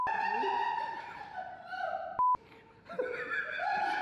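Two short, loud, single-pitch censor bleeps, one just after the start and one about two and a half seconds in, cut into men's laughing and talking.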